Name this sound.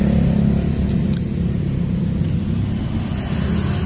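vehicle engine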